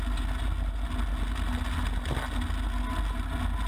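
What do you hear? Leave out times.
Mitsubishi Lancer Evolution IX rally car's turbocharged four-cylinder engine running hard, heard from inside the cabin, mixed with steady tyre and gravel noise.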